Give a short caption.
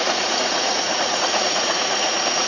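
Crawler bulldozer's diesel engine running steadily as it pushes fill along an embankment.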